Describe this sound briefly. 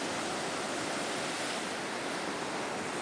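Ocean surf.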